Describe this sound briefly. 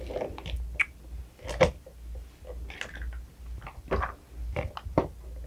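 Clear plastic drink cups being handled, shifted and set down on a wooden cutting board: scattered light taps and knocks at irregular intervals.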